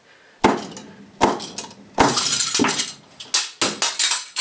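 Hammer striking a ceiling-mounted plastic electrical box and its outlet cover plate: three sharp blows about a second apart, then a quicker run of blows with clattering and breaking.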